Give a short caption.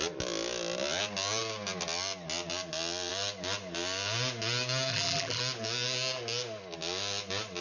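Dirt bike engines.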